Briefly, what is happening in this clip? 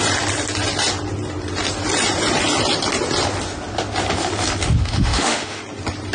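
Printed gift-wrapping paper crackling and rustling as it is torn open and crumpled by hand.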